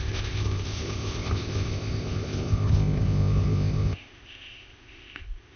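Touring-enduro motorcycle engine running and growing louder over a rushing noise. It cuts off abruptly about three and a half seconds in, leaving a much quieter background.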